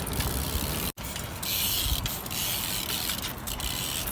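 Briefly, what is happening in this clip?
BMX bike being ridden on pavement: tyres rolling and scraping with hub and drivetrain ticking, under a steady low rumble.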